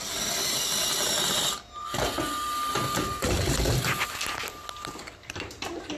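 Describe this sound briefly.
Small LEGO robot's electric motors whining as it drives and works its attachments, a steady high tone that stops and starts several times.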